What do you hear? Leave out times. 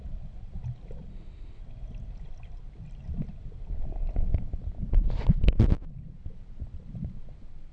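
Muffled underwater water noise heard through a camera's waterproof housing: a low, uneven rumble with surges as the diver swims.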